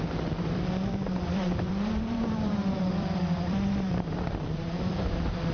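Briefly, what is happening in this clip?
Blade 350 QX3 quadcopter's electric motors and propellers whining steadily, heard from the GoPro carried on the drone itself.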